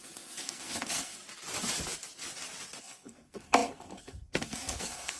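Irregular rustling and crinkling of packaging being handled, with a couple of sharper clicks or knocks about three and a half and four and a half seconds in.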